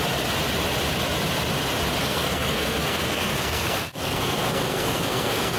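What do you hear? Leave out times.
Loud, steady rush of water from a waterfall, with no other sound standing out.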